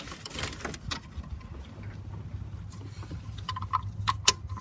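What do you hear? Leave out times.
Scattered sharp metallic clicks and clinks of a 13 mm ratchet wrench and hardware being worked by hand in a crowded engine bay while accessory mounting bolts are tightened.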